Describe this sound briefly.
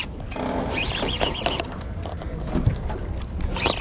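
Water slapping and sloshing against an aluminium boat's hull with wind rumbling on the microphone, broken by several sharp clicks and knocks.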